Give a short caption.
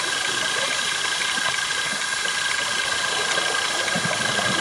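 Underwater ambience heard through a camera housing.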